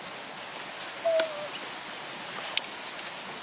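Water splashing and dripping in a metal bucket as a dog plunges its head in after trout. A short squeak comes about a second in, and a sharp tick near the end.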